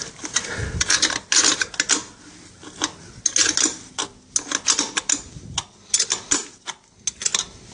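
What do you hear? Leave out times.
A 13 mm wrench running up the bolt on a Ford 3000 tractor's power steering pump reservoir: irregular runs of quick metallic clicks, several short bursts in a row.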